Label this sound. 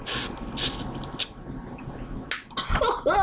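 slurping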